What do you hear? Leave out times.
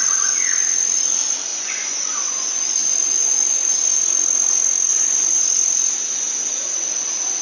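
A steady, high-pitched insect chorus trilling without a break, with faint, scattered bird chirps underneath.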